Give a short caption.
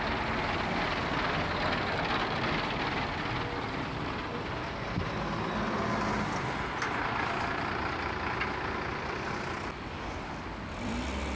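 Road traffic passing close by, cars and diesel lorries, a continuous engine and tyre rumble.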